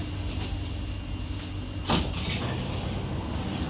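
Kawasaki–CSR Sifang C151B metro train standing at the platform with its steady low hum, and a single sharp clunk about two seconds in as the saloon doors open, followed by a brief hiss.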